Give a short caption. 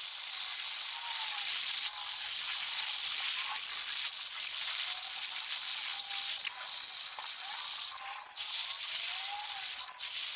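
Handheld gas-cartridge blowtorch hissing steadily as its flame is played over carved wood.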